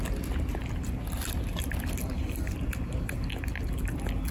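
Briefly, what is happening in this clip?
A cat eating cat food from a bowl.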